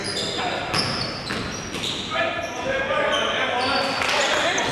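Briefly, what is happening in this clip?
Indoor basketball game on a hardwood gym floor: the ball bouncing, sneakers squeaking in short high chirps, and players' voices calling out, all echoing in the large hall.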